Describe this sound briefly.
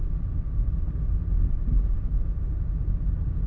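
Inside a moving car's cabin: the steady low rumble of the engine and the tyres running on a snowy, slushy road, with a faint steady high tone over it.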